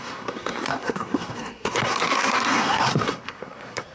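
Packing paper rustling and crinkling as it is pulled out of a cardboard box, with scattered clicks and a louder stretch of crumpling about halfway through.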